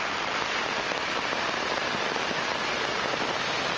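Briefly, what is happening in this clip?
Heavy rain falling in a steady, dense hiss, with traffic on the wet road.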